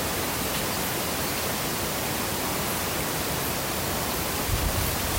lake rängen near stafsäter, summer day.
stafsäter recordings.
recorded july, 2008.
Sturefors, Sweden